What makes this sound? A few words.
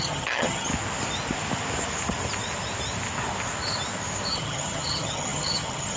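cricket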